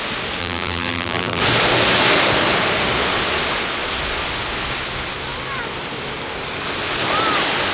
This is the sound of Weymouth beach approaching dusk, recording the sea gently encroaching further inward.